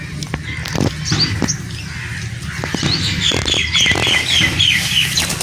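Parakeets at a wire-mesh cage: a few sharp taps in the first half, then a quick run of short, high chirps about three seconds in. Wings flap near the end.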